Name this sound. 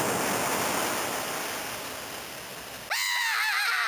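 ocean wave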